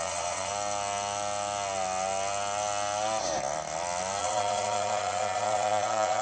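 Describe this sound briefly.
Stihl 070 two-stroke chainsaw running under load as it rips lengthwise down a very large log.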